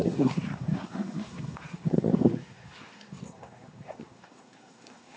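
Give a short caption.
Two pit bulls play-fighting in deep snow: two bursts of scuffling and bounding.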